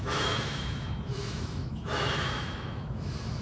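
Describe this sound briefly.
A man breathing heavily during a stretch.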